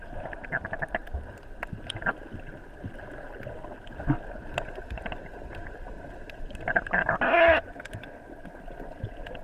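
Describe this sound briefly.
Muffled underwater sound of water moving past a submerged camera, with five louder rushing bursts.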